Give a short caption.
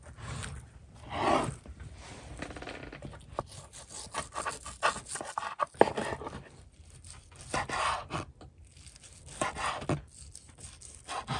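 Knife cutting and scraping meat in irregular strokes, with some tearing and crunching sounds.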